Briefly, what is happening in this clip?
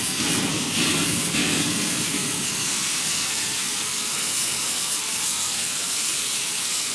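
Steady hiss of a hand-held heating torch blowing on polyethylene lining as it is worked onto a steel mixer shaft.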